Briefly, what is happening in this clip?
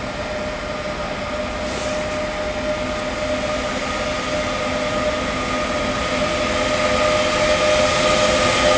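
DB class 152 electric locomotive approaching slowly with a container freight train, growing steadily louder, with a steady electric whine from its traction equipment over the rising rumble of wheels on rails.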